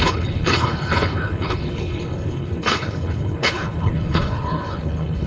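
Daffs, hand-held frame drums, struck by a group in a Duff Muttu performance: irregular sharp slaps over a constant low rumble, with a few brief vocal calls.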